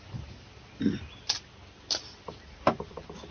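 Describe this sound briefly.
Scattered light clinks and dull knocks of spoons and bowls being handled while people eat off a wooden floor.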